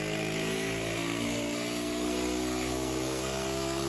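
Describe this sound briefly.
Modified Yamaha X1R motorcycle with an aftermarket exhaust doing a full-throttle pull on a roller dyno.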